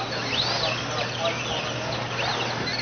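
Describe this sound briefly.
Several radio-controlled off-road cars racing on a dirt track, their motors and gears whining up and down in quick rising and falling sweeps as they speed up and slow for the turns, over a steady low hum.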